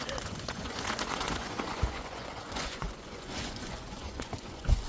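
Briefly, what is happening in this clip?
Rain hissing, with bags and gear being handled in and around a car.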